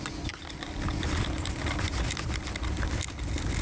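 Light metallic clicks and clinks as battery cable lugs are fitted over terminal posts and a wing nut is handled on lithium RV batteries, over a low steady rumble.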